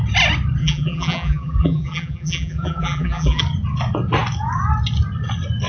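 Soft wet mouth clicks and lip smacks of someone chewing and sucking meat from a chicken adobo bone, over a faint steady low hum.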